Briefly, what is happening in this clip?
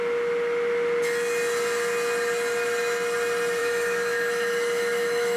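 Table saw fitted with a 10-inch, 40-tooth carbide-tipped Amana Prestige blade, running with one steady tone while ripping a sapele board.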